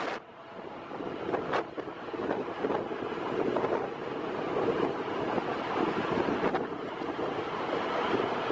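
Heavy wind noise buffeting a microphone moving at road speed, over the steady running and road noise of the vehicle carrying it.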